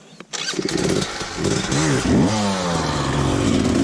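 Dirt bike engine starting up about half a second in, given a quick rev about two seconds in, then running steadily.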